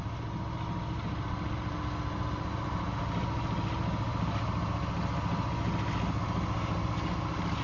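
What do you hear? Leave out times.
Sailboat's inboard engine running steadily as the yacht motors along, a constant low hum.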